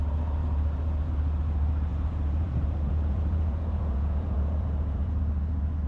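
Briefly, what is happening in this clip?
A 2014 Isuzu NPR box truck's 6.0-litre Vortec gasoline V8 idling steadily, a constant low hum.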